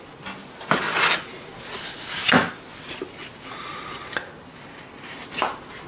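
Close handling sounds of a silicone mold half and a thin wooden board being fitted together. There is a knock with a short rustle about half a second in, a sharper, louder knock about midway, and another knock near the end.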